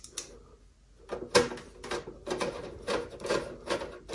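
Hand screwdriver turning a screw into a monitor's VESA mounting hole: a run of short, irregular scratchy strokes starting about a second in.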